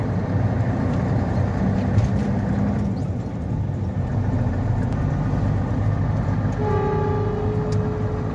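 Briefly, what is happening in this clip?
Cab interior of a Daewoo goods truck on the move: the diesel engine running steadily at road speed with tyre and road noise.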